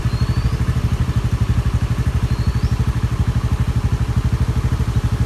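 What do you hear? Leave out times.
A vehicle engine idling with a steady, fast, even pulse.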